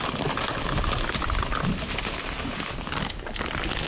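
Dry, grain-laden groundbait poured from its plastic bag into a plastic bait bucket: a steady hiss of falling powder peppered with many small ticks of grains landing.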